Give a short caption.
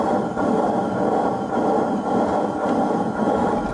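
Loud, steady mechanical clatter of old stationary engine machinery.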